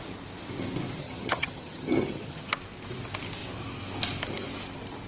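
Cable connectors of a dome security camera being handled and plugged together: a handful of sharp clicks with light rustling of the leads.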